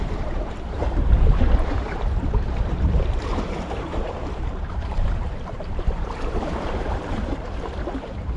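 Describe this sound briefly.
Small waves lapping and splashing among shoreline rocks, with wind buffeting the microphone in a low, uneven rumble.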